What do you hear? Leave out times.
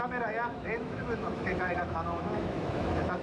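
A presenter talking, over a steady hum from several DJI quadcopters hovering: an Inspire 2, a Mavic Pro and a Phantom 4 Pro.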